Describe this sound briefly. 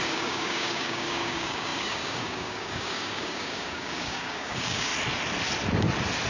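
Wind on the microphone: a steady rushing hiss.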